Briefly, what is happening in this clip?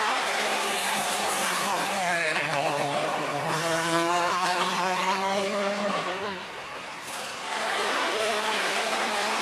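2014 World Rally Cars' 1.6-litre turbocharged four-cylinder engines driven hard, four cars in turn: each one's pitch repeatedly drops and climbs again as the driver brakes, shifts and accelerates through the bends.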